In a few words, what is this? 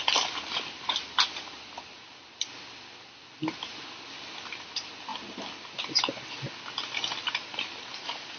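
plastic bag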